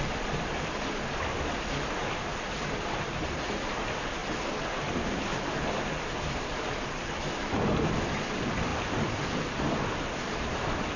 Worsborough Water Mill
Sound of the water wheel and wooden mill wheels.
Barnsley, UK, 17 August 2010